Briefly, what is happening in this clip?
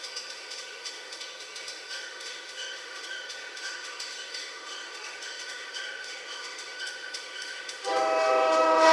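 Freight diesel locomotive's multi-chime air horn sounding for a grade crossing.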